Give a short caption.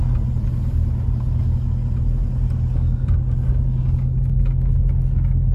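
Car engine and road rumble heard from inside the cabin while driving slowly.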